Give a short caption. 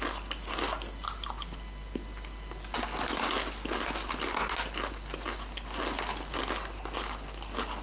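A person chewing a crunchy rolled corn tortilla chip.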